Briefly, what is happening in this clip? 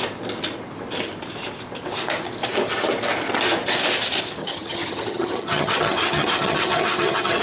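Hand sanding along the edge of a wooden guitar body beside the binding, paper rubbing back and forth on the wood to clear a dark line left where masking tape stopped the sanding.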